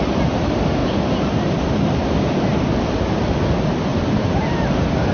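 Atlantic surf breaking and washing over a flat sandy beach, a steady rush of sea noise, with wind rumbling on the microphone.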